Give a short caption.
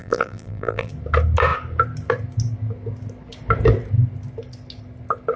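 Thick blended masala paste plopping and sliding out of a glass blender jar into a pan of oil, with a wooden spatula scraping and knocking against the jar: a run of irregular wet plops and light taps.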